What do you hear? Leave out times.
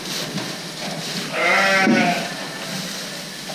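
Sheep bleating several times.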